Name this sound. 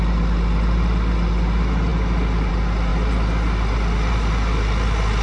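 tractor engine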